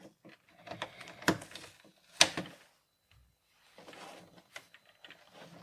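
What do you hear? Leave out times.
Hands working on the hard plastic base of a smart trash can: irregular clicks, knocks and scraping as the rubber feet are pried off to reach the screws beneath.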